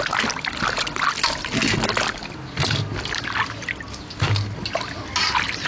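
Water splashing and trickling as hands rinse vegetables (okra, limes, carrots, small cucumbers) in a stainless steel bowl, then wet vegetables dropping into a metal colander with a few dull knocks and dripping.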